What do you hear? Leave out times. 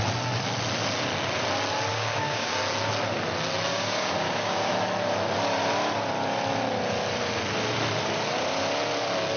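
Several demolition derby cars' engines revving hard, their pitch rising and falling as the cars push and ram one another, with a few sharp bangs of impacts.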